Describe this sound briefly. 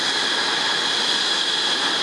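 Jet aircraft engines running.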